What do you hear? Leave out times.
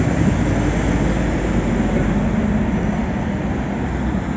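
Maserati MC20's 3.0-litre twin-turbocharged Nettuno V6 idling steadily.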